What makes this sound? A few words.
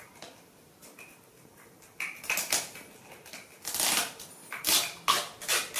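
yogurt cup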